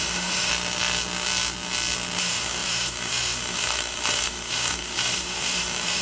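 TIG welding arc from a Lincoln Precision TIG welder, a steady electric buzz with a hiss over it, wavering slightly in level as the bead is run on a small metal plate.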